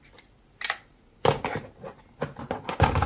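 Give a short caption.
Plastic and glass makeup items clicking and knocking as they are picked out of an acrylic drawer organizer and set into the divided compartments of a padded makeup case, in irregular runs of taps and clatter with brief pauses.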